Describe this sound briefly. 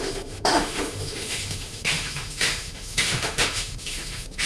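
Beaten eggs frying in hot oil in a wok, sizzling, with knocks and scrapes of a spatula against the wok.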